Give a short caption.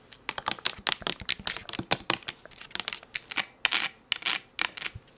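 Long acrylic fingernails tapping and scratching on a plastic Bath & Body Works foaming hand soap bottle: a dense run of quick, irregular clicks, a few of them louder.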